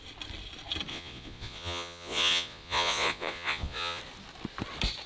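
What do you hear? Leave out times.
Hand hoe and mattock chopping into stony dirt to dig a trench by hand.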